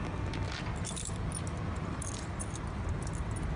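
BMW K100's inline-four engine idling with a steady low rumble. Light metallic jingles come about a second in and again a little past two seconds.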